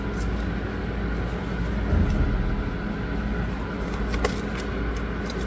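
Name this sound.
hum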